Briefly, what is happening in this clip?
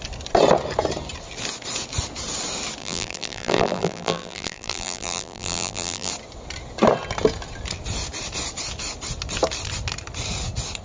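Aerosol spray-paint cans hissing in repeated short bursts as paint is sprayed onto a stencil. Sharp knocks and clinks come between the bursts.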